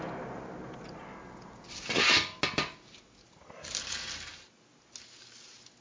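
Baking paper on a metal oven tray crinkling and rustling under a hand, in short bursts about one and a half, two and a half and three and a half seconds in, after a fading ringing tone at the start.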